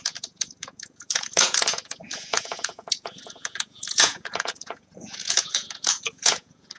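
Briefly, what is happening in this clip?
Irregular small clicks, taps and short scratchy rustles from fingers and a slim metal tool working at a laptop LCD panel's display-cable connector: lifting the tape that holds the connector and working the connector loose.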